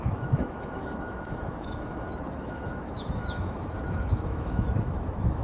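A songbird singing one fast, varied phrase of high trills and quick downward sweeps, about two and a half seconds long, over a steady rushing background noise; a few low thuds come near the end.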